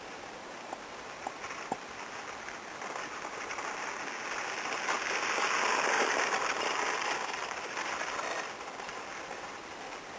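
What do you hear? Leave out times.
Pedal go-kart rolling past on an asphalt path.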